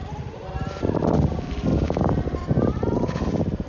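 Outdoor voices of people nearby, with short calls, one rising in pitch about two seconds in, over irregular footsteps on stone paving.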